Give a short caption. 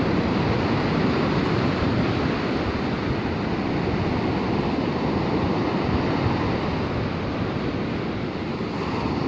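Ocean surf breaking and washing up a sandy beach.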